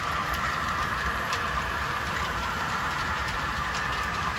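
Model train running along the layout track: a steady running noise with faint clicks now and then.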